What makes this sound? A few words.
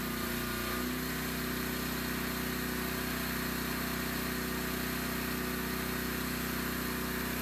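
excavator engine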